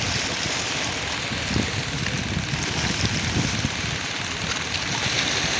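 Wind buffeting the microphone in irregular low gusts, over a steady rush of sea and wind.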